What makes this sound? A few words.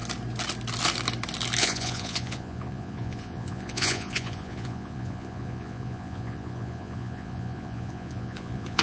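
plastic wrapping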